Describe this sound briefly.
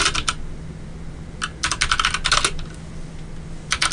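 Typing on a computer keyboard: three short runs of quick key clicks.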